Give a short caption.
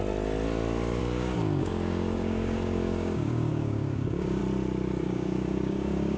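Pit bike's single-cylinder four-stroke engine accelerating hard.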